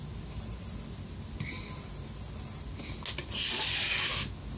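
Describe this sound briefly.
Graphite pencil drawing lines on lined notebook paper: faint, short scratching strokes.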